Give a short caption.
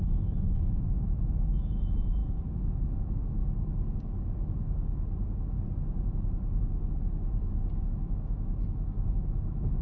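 Steady low rumble of a car driving slowly on a city street: engine and road noise with other traffic around.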